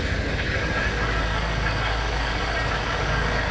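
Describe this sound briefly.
Diesel engine of heavy earthmoving machinery running steadily.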